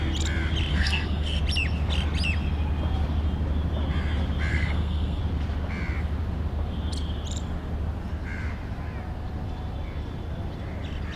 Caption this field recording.
General city ambiance recorded from the flat roof of the very interesting old mosque in Delhi.